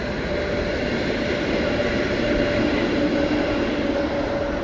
Sound effects > Vehicles
Tram 2025-10-27 klo 20.13.02
Sound recording of a tram passing by. Recording done in Hervanta, Finland near the tram line. Sound recorded with OnePlus 13 phone. Sound was recorded to be used as data for a binary sound classifier (classifying between a tram and a car).